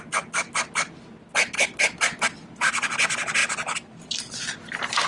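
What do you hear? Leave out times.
Extra-fine JoWo #6 fountain pen nib scratching across notebook paper in fast looping and zigzag strokes.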